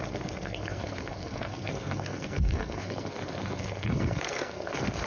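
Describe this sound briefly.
Thick chicken curry bubbling in a pan, a steady run of soft pops and spits.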